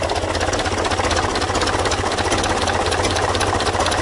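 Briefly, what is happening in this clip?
Ford Model A four-cylinder flathead engine in a homemade tractor, idling steadily.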